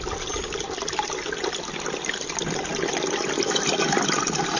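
Gravity-fed spring water running in steadily from a pipe inlet and splashing into the water in a plastic sediment bucket, the flow at well over 5 gallons a minute.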